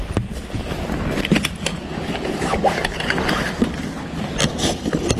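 Sharp clicks and small knocks, about half a dozen, as the frame poles and fittings of a folding camping cot are handled and taken apart, over a steady low background noise.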